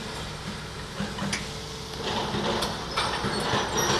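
Hitachi demolition excavator's diesel engine running steadily, with sharp knocks and then, about two seconds in, louder clattering and scraping of concrete wall being broken and falling.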